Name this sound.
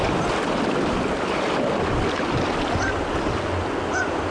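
river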